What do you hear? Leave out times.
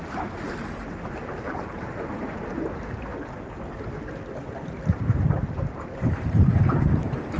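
Wind buffeting the microphone in gusts over a steady seaside hiss.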